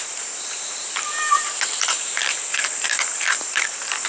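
Two young raccoons crunching dry kibble from their bowls: sharp, irregular crunches several times a second from about two seconds in. Just over a second in there is a short high-pitched animal call.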